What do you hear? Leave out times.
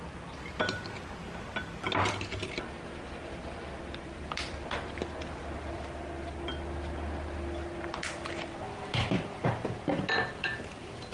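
Dishes, bowls and utensils clinking and knocking as they are handled during cooking, in scattered separate strikes.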